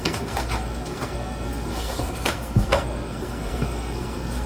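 Rice and beef broth heating toward a boil in a cast iron pan: a soft bubbling hiss with scattered small pops and clicks, over a steady low hum.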